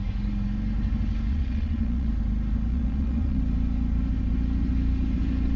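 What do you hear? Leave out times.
Can-Am ATV engine running steadily at low speed over grass.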